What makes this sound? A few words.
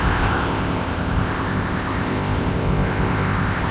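wind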